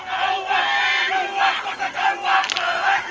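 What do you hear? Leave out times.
A kapa haka group performing a haka: many voices shouting and chanting in unison with sharp, forceful accents.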